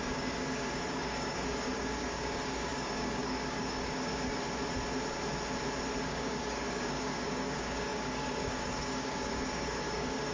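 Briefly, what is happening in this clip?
Monarch 10EE lathe running at high spindle speed, about 3,900 rpm, with a steady sound holding several constant tones. The tool is taking a light finishing cut on a 2-inch 4140 steel bar under slow power feed.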